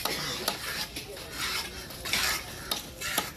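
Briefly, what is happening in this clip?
Knife chopping and scraping on a wooden chopping block as a large fish is cut up.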